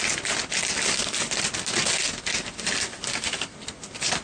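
Plastic bag wrapping a soldering iron crinkling and rustling as it is handled in the hands, a dense run of crackles that dies down near the end.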